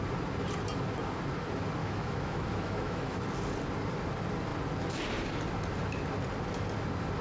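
Steady low rumble and hiss of room noise, with one short, sharp scrape or knock about five seconds in.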